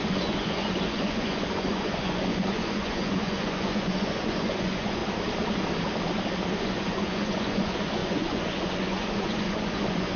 Zatolmin, Tolmin, Slovenia - Source of river Tolminka
Water from source of river Tolminka flowing in a stream, birds
Recorded with ZOOM H5 and LOM Uši Pro, Olson Wing array.